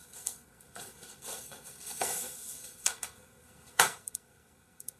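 A handful of light clicks and knocks from objects being handled, the sharpest one about four seconds in.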